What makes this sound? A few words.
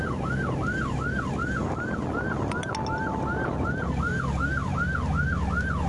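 siren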